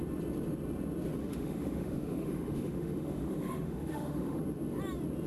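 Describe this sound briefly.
Steady, loud jet airliner cabin noise while taxiing: a constant low rumble and hum of the jet engines, heard from inside the cabin at a window seat over the wing.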